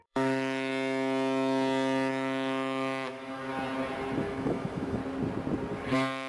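The cruise ship Viking Sea's horn sounding two long, steady blasts of about three seconds each. Wind noise rushes in the gap between them.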